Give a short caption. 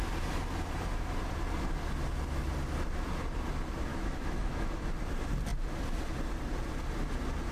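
Car driving along at road speed, heard inside its cabin: a loud, steady low rumble of engine and tyre noise.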